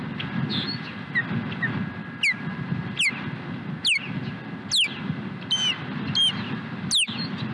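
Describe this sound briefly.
Osprey calling from the nest.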